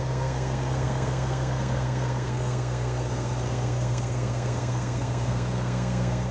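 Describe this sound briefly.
Piper PA-28's piston engine and propeller running at steady power in flight, heard as a constant low drone inside the cockpit.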